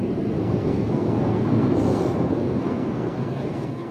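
Loud rumble of a passing vehicle, swelling to its loudest about halfway through and then fading.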